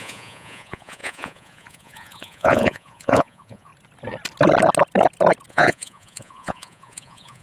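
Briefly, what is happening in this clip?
Chickens clucking in the background.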